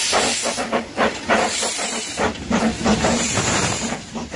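Narrow-gauge steam locomotives 'Diana' and single Fairlie 'Taliesin' working slowly: quick, even exhaust chuffs, about five a second, mixed with loud hissing of steam blowing from the open cylinder drain cocks.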